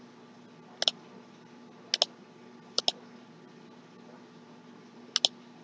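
Computer mouse clicking: five quick pairs of faint clicks spread a second or so apart.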